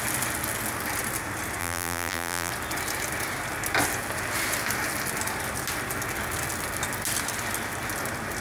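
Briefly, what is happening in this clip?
Beaten egg with chopped onion, tomato and chilli sizzling steadily in hot oil on a flat griddle (tawa), with a few light clicks of a fork against the pan.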